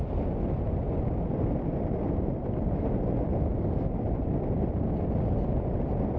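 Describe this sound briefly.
Steady, heavy wind rush buffeting the microphone of a camera mounted on a hang glider in gliding flight.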